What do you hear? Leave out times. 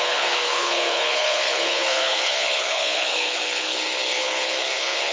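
Gas-engined Chevrolet 4x4 pickup at full throttle pulling a weight sled, its engine held at high revs with the pitch sagging slightly under the load.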